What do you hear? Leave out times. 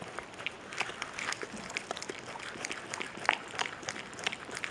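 A capybara chewing yam.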